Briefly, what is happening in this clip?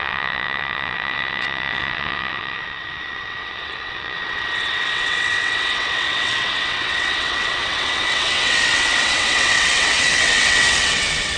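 Lockheed C-5 Galaxy's four turbofan engines coming in to land: a steady high whine that grows louder throughout.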